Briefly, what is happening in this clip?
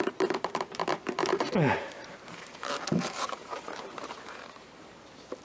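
Gloved hands pressing and working a Corvette C5 side-mirror glass assembly onto its base.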